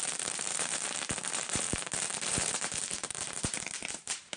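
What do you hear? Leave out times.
A heap of small ground fireworks burning together.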